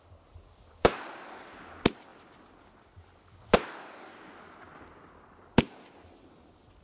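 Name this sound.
fireworks cake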